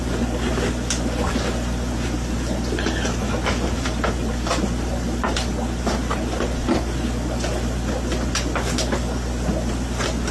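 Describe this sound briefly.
A cardboard box being handled and its flaps opened: scattered light taps, scrapes and rustles.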